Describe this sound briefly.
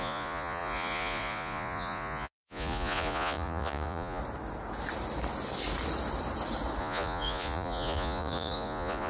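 Outdoor ambience: small birds chirping over a steady low rumble of wind.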